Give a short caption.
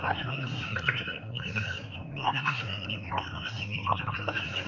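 Aseel chickens clucking in short, irregular calls.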